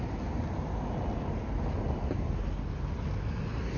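Wind rumbling on the microphone, with road traffic in the background.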